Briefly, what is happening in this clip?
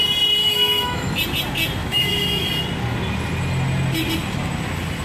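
Busy city street traffic.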